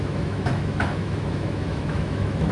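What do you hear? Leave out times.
Indesit IDC8T3 condenser tumble dryer running: a steady low motor and fan hum as the drum turns. Irregular light clicks and knocks come from the load tumbling in the drum.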